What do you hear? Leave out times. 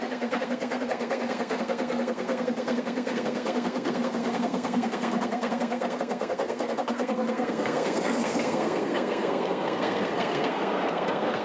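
A train of narrow-gauge slate wagons carrying riders rolls past on the rails, rumbling and clicking over the rail joints, with a steady hum as it approaches.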